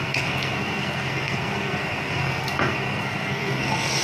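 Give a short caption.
Eating sounds: a metal spoon clicks against a ceramic bowl a few times as spoonfuls of chilli rice are taken, over a steady low hum.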